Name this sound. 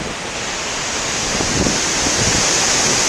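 wind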